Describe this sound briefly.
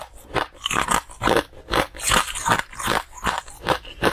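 Close-miked crunching of coloured ice cubes being bitten and chewed: a fast, continuous run of sharp cracks and grinding crunches.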